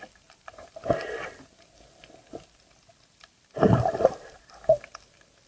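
Muffled underwater knocks and scraping, heard through a submerged camera's housing: two short noisy bursts, the louder a bit past the middle, then a single sharp knock.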